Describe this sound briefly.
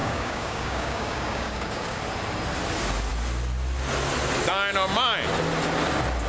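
A bus drives past on a city street through steady traffic noise.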